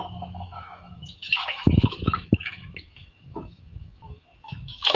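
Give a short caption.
Water poured from a steel glass into a pot of chickpea curry, in several separate pours, splashing into the masala.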